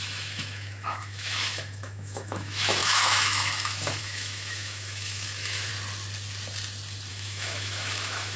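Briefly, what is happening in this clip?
Crinkling and rustling of a bag of cat litter, with rushes of litter granules poured into a container.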